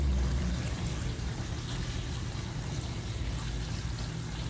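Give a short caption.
Water trickling and splashing in a small artificial waterfall of a nativity display, over a steady low hum.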